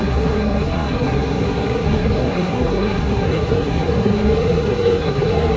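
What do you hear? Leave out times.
Steady in-flight cabin drone of an Ilyushin Il-76 transport: its four turbofan engines make a constant hum with several fixed tones over a rushing noise.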